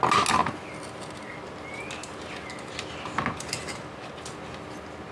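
Clatter of bench work: a sharp, brief rattle of an object set down near the start, then a few lighter clicks about three and a half seconds in as the circuit board and its ribbon cables are picked up.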